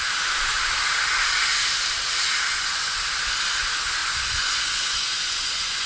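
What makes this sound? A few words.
airbrush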